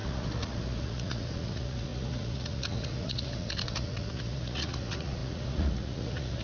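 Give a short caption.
A steady low motor hum, like a vehicle engine idling close by, under small clicks and rustles of tyre plug kit tools and plug strips being handled.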